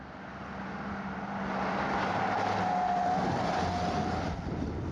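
Ambulance van driving past at speed. The engine and tyre noise grows, peaks as it passes about two and a half to three and a half seconds in, then fades as it drives away.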